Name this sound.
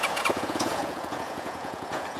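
motorcycle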